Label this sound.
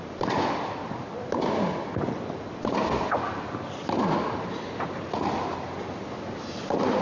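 tennis racquet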